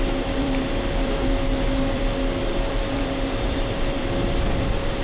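Indoor room tone: a steady low rumble with a constant hum, like ventilation or air conditioning. A couple of faint short high chirps come about five seconds in.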